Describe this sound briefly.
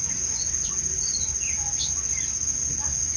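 Outdoor nature ambience: insects droning in one steady high-pitched tone, with small birds chirping in many short calls throughout.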